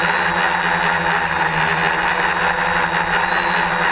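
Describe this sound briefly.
DJI F450 quadcopter's four electric motors and propellers running in flight: a loud, steady whine of several held tones, heard through the GoPro mounted on the frame.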